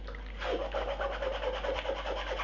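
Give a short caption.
Metal spoon scraping and rubbing against a fine-mesh metal sieve, pressing wet blended pineapple-apple pulp through so the juice drains and the fibre stays behind.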